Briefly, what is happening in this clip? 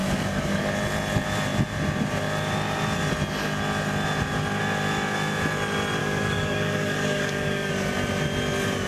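Engine of a small amphibious off-road vehicle on big low-pressure tyres running hard as it ploughs through icy river water, with water splashing around it. The engine note holds steady and shifts in pitch a few times, and there are a few short knocks.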